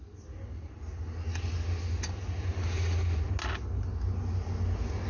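A low steady rumble in the background, swelling through the middle, with three light clicks as new carbon brushes are pressed down into a starter motor's brush holder with fingers and a small screwdriver; the clearest click comes about three and a half seconds in.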